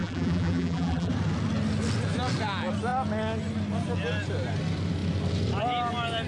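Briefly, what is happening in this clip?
Off-road truck engines revving up and falling back again and again, over the voices of people talking.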